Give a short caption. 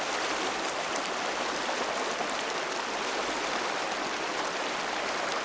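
River water rushing over rocks in a shallow riffle: a steady, even rush.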